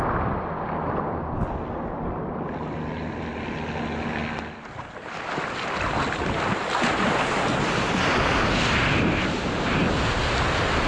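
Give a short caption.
Sea water rushing and sloshing close around a helmet-mounted GoPro at water level, with wind buffeting the microphone.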